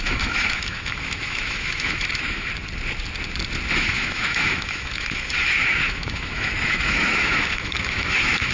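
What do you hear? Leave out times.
Edges carving and sliding through wet, slushy snow.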